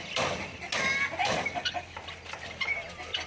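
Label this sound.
fowl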